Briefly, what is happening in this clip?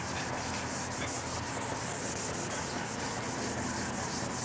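A hand wiping marker writing off a whiteboard.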